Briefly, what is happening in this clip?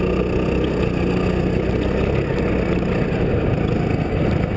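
Go-kart engine running hard along a snowy track, its pitch rising and falling with the throttle.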